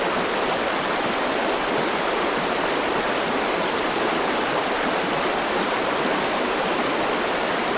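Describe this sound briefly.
Fast river rapids rushing over rocks: a steady, unbroken rush of whitewater.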